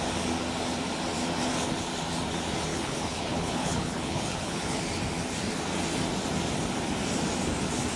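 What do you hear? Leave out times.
Turboprop engines of several Embraer A-29 Super Tucanos running on the ground with their propellers turning, a loud, steady drone with a humming propeller tone.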